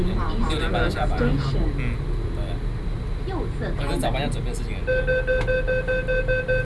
Wenhu Line, Taipei City - MRT inside
Zhongshan District, Taipei City, Taiwan, 9 November